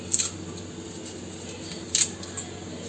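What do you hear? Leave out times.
Fresh mint leaves being plucked from their stems by hand: faint snapping and rustling.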